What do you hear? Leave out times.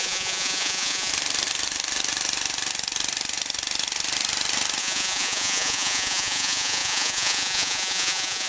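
Walk-behind cultivator's small petrol engine running steadily under load, its rotary tines churning through soil and weeds as it hills up crop rows.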